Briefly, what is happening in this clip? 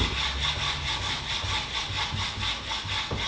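A flattening stone rubbed back and forth over a Japanese sharpening water stone in quick strokes: a steady, rhythmic stone-on-stone grinding scrape.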